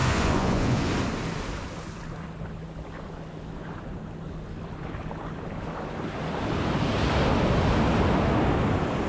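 Shore-break waves breaking and washing in: one at the start, and another swelling to a peak about seven seconds in. Wind buffets the microphone throughout.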